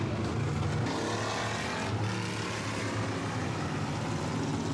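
Engines of a pack of enduro race cars (old four-, six- and eight-cylinder street sedans) running together at race speed, with one car accelerating and its pitch rising about a second in.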